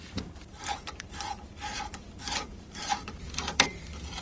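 Flathead screwdriver turning a threaded plug (puck) into a port of an Armalite M-15 tunable muzzle brake: a run of short metal-on-metal scrapes and clicks, roughly two a second, with a sharper click near the end.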